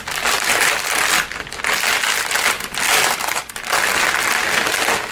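Clear plastic bags of diamond-painting drills crinkling as they are handled, in irregular bursts.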